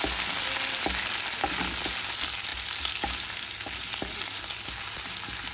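Sliced red onion and minced garlic sizzling in hot oil in a nonstick pan, with a steady hiss, while a wooden spatula stirs and knocks against the pan every second or so. The sizzle falls away sharply near the end.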